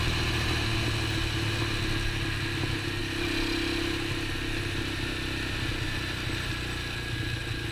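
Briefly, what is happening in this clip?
X19 super pocket bike's small engine running while the bike is ridden, the pitch rising and falling in long swells as it speeds up and eases off.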